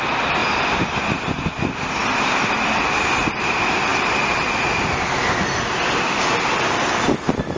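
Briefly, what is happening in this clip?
A Metro-North M8 electric multiple-unit train pulling into the station and slowing to a stop, with a steady loud rumble of wheels and running gear.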